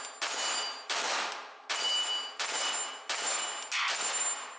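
A string of 9 mm pistol shots from a Canik TP9 Elite-S Combat fired two-handed, six shots about one every three-quarters of a second, each with a ringing echo. The pistol cycles without a stoppage.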